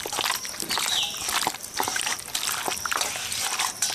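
A hand squeezing and turning raw chicken pieces in a thick yogurt-and-spice marinade in a stainless steel bowl: irregular wet squelches and small clicks of meat and fingers against the metal.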